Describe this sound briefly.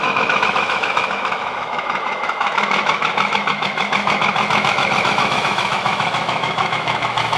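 A 1975 Dodge Big Horn truck's Cummins KTA600 diesel engine approaching.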